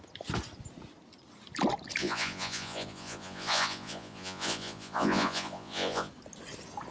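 Water sloshing, splashing and dripping as a keepnet is lowered and tipped at the river's edge, with several louder splashes at irregular intervals as chub slip out of the mesh back into the river.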